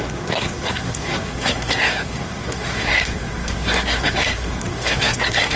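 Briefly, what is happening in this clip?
Small hard objects, such as camp cookware and utensils, clinking and tapping irregularly as they are handled, some strikes ringing briefly.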